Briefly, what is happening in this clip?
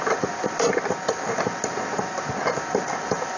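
Hand screwdriver driving a screw through the metal anti-stringing teeth into the cashbox's plastic: a long run of irregular clicks and creaks as the screw turns and the box is handled.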